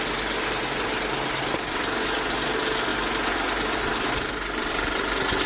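Old film projector running: a steady mechanical whir and clatter over a low hum.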